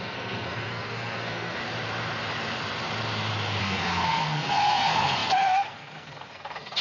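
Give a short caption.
Car engine running on the move, its pitch rising and falling as it revs, with abrupt jumps in level and tone.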